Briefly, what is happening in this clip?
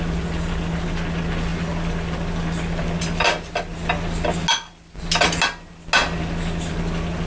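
Knife and fork scraping and clicking against a plate as a roasted turkey breast is cut into small slices, in short irregular strokes. A steady low hum runs underneath.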